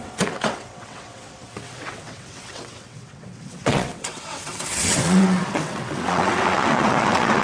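A car door clicks open and is shut with a loud thunk about three and a half seconds in; then the engine starts and the car pulls away, its engine and tyre noise growing louder.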